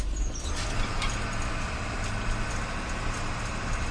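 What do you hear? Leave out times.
A vehicle engine running with a steady low rumble and fine rattling clicks, a dubbed engine sound rather than the plastic toys themselves.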